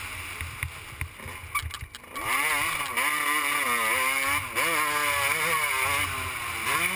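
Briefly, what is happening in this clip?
Motocross dirt bike engine, heard from the rider's helmet camera, revving up and falling back again and again as the rider works the throttle and gears around the track, with a few brief cuts in power. Wind noise rumbles on the microphone underneath.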